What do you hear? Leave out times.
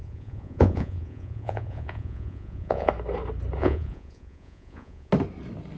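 Kitchen prep handling sounds: scattered clicks and knocks from a kitchen knife cutting on a board and containers and utensils being set down on a steel counter.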